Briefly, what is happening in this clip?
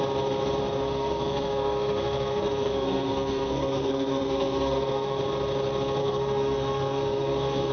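Two Siemens Siwamat washing machines running together, their drum motors giving a steady mechanical hum with several held tones.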